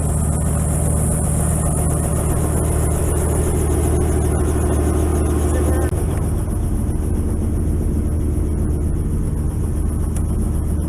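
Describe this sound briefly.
Light helicopter running.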